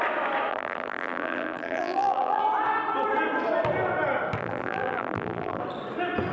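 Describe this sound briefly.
A basketball bouncing on a hardwood gym floor during play, under continuous loud voices.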